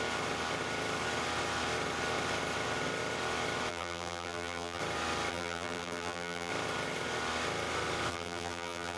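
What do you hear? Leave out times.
Small lawn-mower petrol engine running steadily at a constant high speed, its pitch and loudness holding even throughout.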